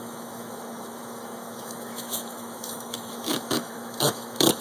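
Cardboard box handled by hand: a string of short knocks and scuffs, starting about two seconds in and coming closer together near the end, over a faint steady hum.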